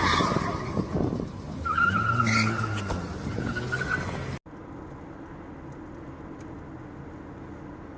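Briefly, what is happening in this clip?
A car's tyres squealing as it drifts.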